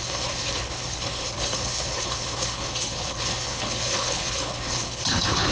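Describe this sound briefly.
Vegetables and tomato paste sizzling in an enamelled cast-iron Dutch oven while a wooden spoon stirs them.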